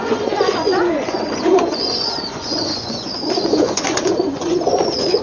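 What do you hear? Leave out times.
Many domestic pigeons cooing at once, a dense run of overlapping low calls, with thin high-pitched chirps above them.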